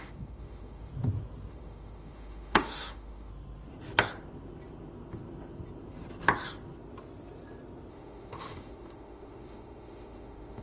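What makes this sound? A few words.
kitchen sink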